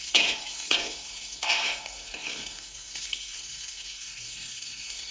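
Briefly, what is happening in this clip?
Dried chillies and sliced aromatics sizzling in hot oil in a steel wok, with a metal ladle scraping and clanking against the wok as it stirs.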